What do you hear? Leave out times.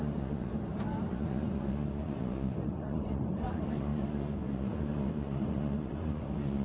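Cabin noise inside a Boeing 737-800 on the ground: the CFM56 jet engines give a steady hum at low taxi power, with no rise in thrust.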